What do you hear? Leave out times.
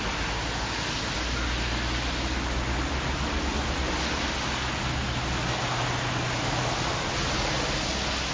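Steady hiss over the low drone of a demolition excavator's diesel engine, the drone rising and falling in level a few times; no crashes of debris are heard.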